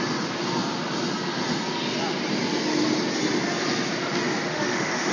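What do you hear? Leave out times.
Steady din of a busy public ice rink: many voices chattering, mixed with the hiss and scrape of skate blades on the ice.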